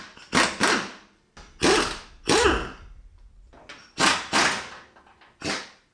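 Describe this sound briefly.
Impact wrench removing the rear shock absorber nuts: a string of short trigger bursts.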